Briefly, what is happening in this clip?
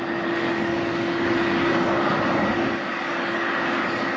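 Boeing 777 jet engines: a steady, loud roar as a 777 begins its takeoff roll.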